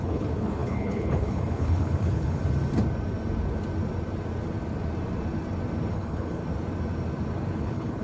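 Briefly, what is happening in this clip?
A small airplane's engines and rushing airflow heard inside the cockpit during takeoff, a steady loud noise.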